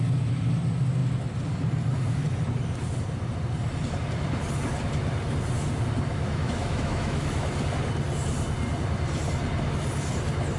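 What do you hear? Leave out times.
A diesel locomotive-hauled passenger train moving slowly past along a platform: a steady low diesel engine drone.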